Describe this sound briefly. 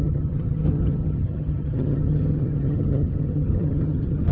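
Motorboat underway: its engine runs steadily with a constant hum, while water rushes past the hull.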